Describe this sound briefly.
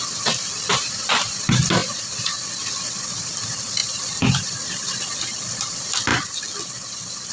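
Wooden spatula stirring and knocking against a stainless steel pot of browning minced lamb, over a faint steady sizzle from the pan.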